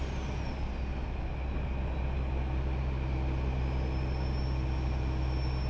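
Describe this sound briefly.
Straight-piped Caterpillar 3406 inline-six diesel in a Kenworth W900 pulling down the highway, heard from inside the cab: a steady deep engine note with a high turbo whistle.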